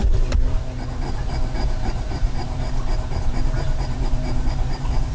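Antique gold jewelry piece rubbed against a black touchstone: a faint scratching as it lays down a fresh streak for acid testing of its karat.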